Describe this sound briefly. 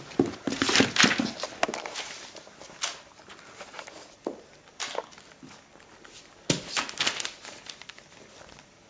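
Weimaraner puppy moving about and playing: irregular scuffling, rustling and light knocks.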